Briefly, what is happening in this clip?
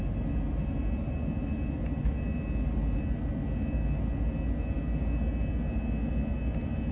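Airbus A320's jet engines at takeoff power heard from inside the passenger cabin: a steady, loud rumble with a thin, steady high whine over it, running through the takeoff roll and into the first climb.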